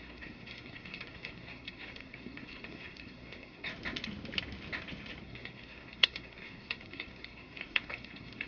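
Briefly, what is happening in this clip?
Underwater recording: sparse crackling clicks throughout.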